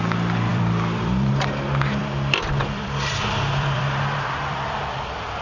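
1954 Cadillac Series 62's 331 cubic-inch V8 idling steadily, heard from inside the cabin, running cleanly with no lifter tick. Its engine speed steps up slightly about a second in, and a couple of light clicks follow.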